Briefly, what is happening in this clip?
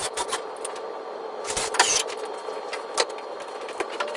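Irregular knocks, clicks, scrapes and footsteps of someone working on timber wall framing laid on a concrete floor, over a faint steady hum.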